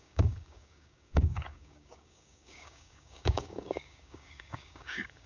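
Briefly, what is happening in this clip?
Three heavy, close thuds on the ground.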